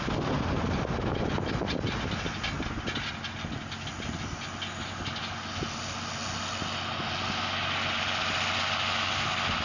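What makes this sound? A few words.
tractor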